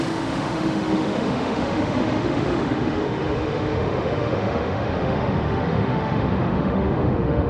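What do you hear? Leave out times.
Airbus A330-200 airliner on final approach with its two Rolls-Royce Trent 700 turbofans, growing louder as it comes in low and passes overhead. The engine whine sweeps down in pitch as it goes by, and a rushing hiss peaks as it passes directly above. A steady jet rumble follows as it heads away to land.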